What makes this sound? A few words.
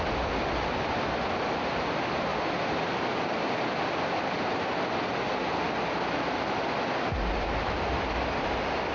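river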